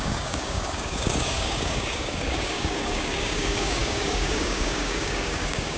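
Rainy city street ambience: a steady low rumble under an even hiss from the wet street, with a faint steady hum through the middle and one sharp tick near the end.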